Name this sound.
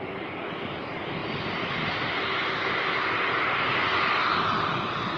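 airliner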